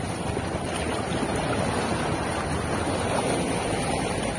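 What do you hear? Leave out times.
Small sea waves washing and lapping around a rock at the water's edge, with wind buffeting the microphone.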